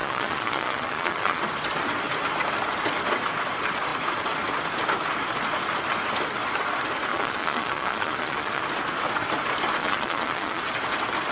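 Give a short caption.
Steady, faint rain: an even hiss with scattered ticks of single drops.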